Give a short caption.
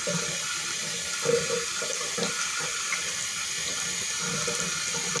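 Faucet running into a sink basin: a steady splashing hiss.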